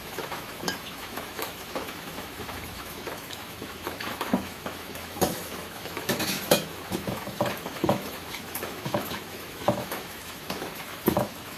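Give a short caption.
Eating by hand from a steel plate.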